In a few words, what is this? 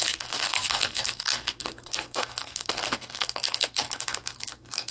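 foil wrapper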